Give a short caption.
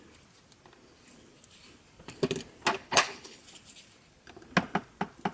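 Irregular small clicks, taps and rustles of gloved hands handling the plastic housing, wires and charging-socket board of a JBL Go 2 speaker.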